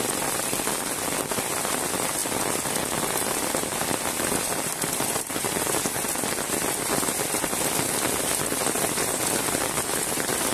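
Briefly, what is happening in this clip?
Heavy rain falling steadily on a wet paved road and roadside grass.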